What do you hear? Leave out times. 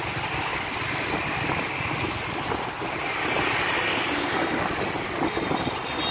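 Steady engine and road noise of street traffic heard from a vehicle riding among motorbikes and cars.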